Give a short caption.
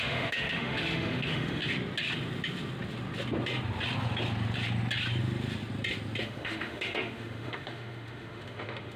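Metal spatula scraping and clanking against a steel wok as fried rice is stir-fried, in quick irregular strikes.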